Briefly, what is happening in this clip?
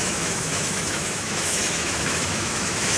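Mercedes-Benz OM-924 LA four-cylinder inline turbodiesel of an OF-1722M city bus, running steadily under way, heard from inside the bus. Its low engine note shifts in pitch a few times.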